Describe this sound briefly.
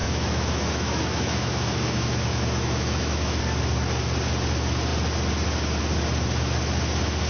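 A river taxi boat's engine running with a steady low drone, under a rush of wind and water noise.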